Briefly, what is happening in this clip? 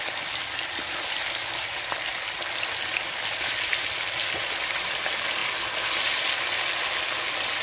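Pieces of red snapper frying in hot oil in an iron kadai: a steady, loud sizzle with scattered small crackles.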